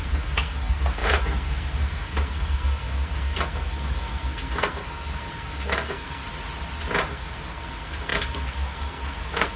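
A man breathing out sharply through pursed lips, one short breath for each leg-lift rep, about one every second, around ten in all, over a low steady hum.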